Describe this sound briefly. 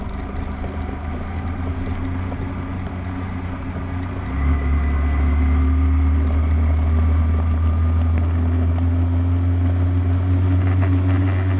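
Small motorcycle's engine running as it rides along, its pitch slowly rising and falling with speed and gear.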